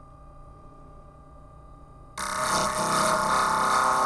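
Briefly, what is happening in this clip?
Jewel Tool grinder's spinning disc grinding fired enamel glass off the top of a silver champlevé pendant, in two passes.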